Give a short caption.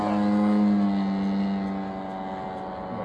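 RC model Pitts biplane in flight.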